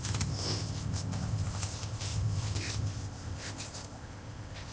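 Plastic wrapping crinkling and rustling as a long plastic-wrapped metal tube is pulled out of a cardboard box, over a steady low rumble.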